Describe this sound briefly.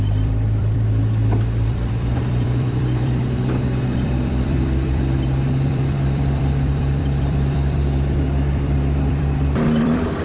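Diesel engine of an off-road all-terrain vehicle running loud.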